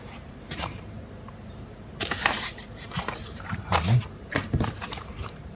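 Paper instruction booklet rustling and flapping as its pages are turned and handled, in several short bursts, the longest about two seconds in.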